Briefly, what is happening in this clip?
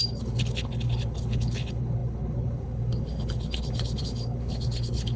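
Toothbrush bristles scrubbing the inside of a Glock pistol slide wet with gun cleaner, in quick scratchy strokes, working loose powder residue and brass shavings.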